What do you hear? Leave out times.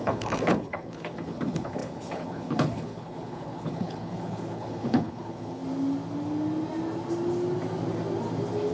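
Kintetsu 8600 series resistor-controlled electric train running, heard from inside the car: a steady rumble with sharp clacks of the wheels over rail joints.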